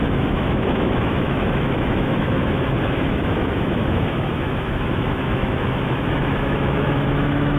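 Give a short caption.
Motorcycle engine heard from on the bike as it accelerates on the open road.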